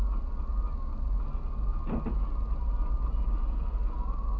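Steady low rumble of a car's engine and road noise heard from inside the cabin, with one short creak about two seconds in.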